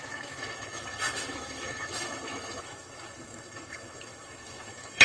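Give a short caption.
Rice pulao with meat and vegetables simmering and sizzling faintly in an aluminium pot as the last water cooks off, stirred with a wooden spatula, with a few light scrapes.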